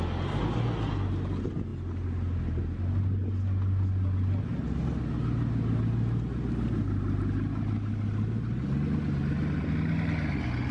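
Bugatti Chiron Sport's quad-turbo W16 engine running at low revs as the car pulls away slowly, a deep steady drone. About nine seconds in, the revs rise briefly, then the sound fades as the car drives off.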